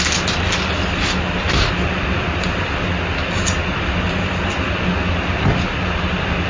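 Trading card being handled in plastic sleeves and top loaders: light rustling with two sharp clicks, a loud one about one and a half seconds in and a softer one about five and a half seconds in, over a steady low hum.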